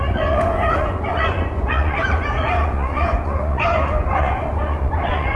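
A pack of rabbit-hunting hounds baying together, their overlapping calls running on without a break.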